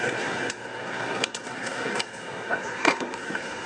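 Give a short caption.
Kitchen clatter at a street-food stall: repeated knocks and clinks of utensils, pots and dishes, irregularly spaced, over a steady background hum.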